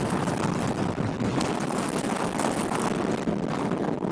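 Volvo XC70 driving over a rough gravel and dirt track: a steady rumble of engine and tyres, mixed with wind rushing on the microphone.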